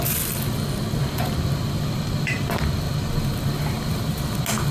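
Pieces of catfish being added to a pot of coconut-milk curry: a soft splash at the start, then a few clicks and clinks of metal against the pot, the sharpest one near the end, over a low steady hum.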